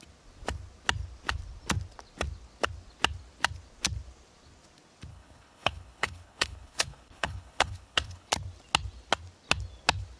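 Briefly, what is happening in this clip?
Hatchet chopping into a branch stood on a log chopping block.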